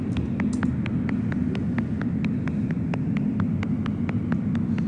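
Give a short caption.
Loud, steady low rumble of a moving public-transit vehicle heard from inside the passenger car.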